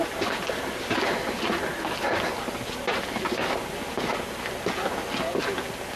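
Footsteps of people walking along a trail, about two steps a second, each step a sharp crunch or tap, with faint voices in the background.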